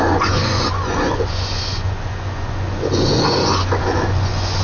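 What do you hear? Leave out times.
Raccoon vocalizing in several short bursts.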